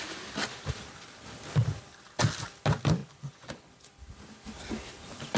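The tail of soaked barley grain pouring into a plastic bucket, then a series of knocks and thuds as the plastic buckets are handled and set down.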